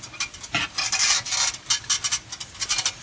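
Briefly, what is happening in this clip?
Metal spoon stirring and scraping against a steel pan of cooked rice and melting jaggery, in short, irregular scrapes.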